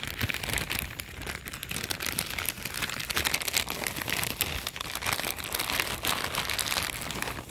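Dense, close crinkling and rustling handling noise right at the phone's microphone.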